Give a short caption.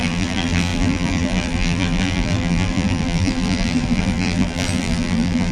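Passenger coaches of an intercity express train rolling past on the tracks, with a steady rumble of wheels on rail and clicks over the joints.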